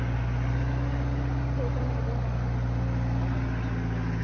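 Off-road vehicle engine running steadily at an even speed, with faint voices in the background.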